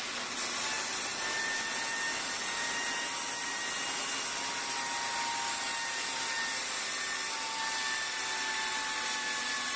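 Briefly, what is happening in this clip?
Micro turbojet engine winding down after shutdown.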